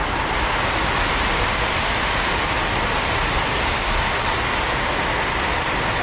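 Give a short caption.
Wet-road city traffic noise with tyre hiss on wet tarmac, picked up by a bike-mounted camera.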